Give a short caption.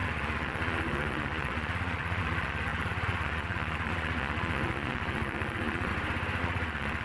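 An 8-inch belt-driven spice grinding disc mill running steadily as it grinds red chillies into paste, with an even machine drone.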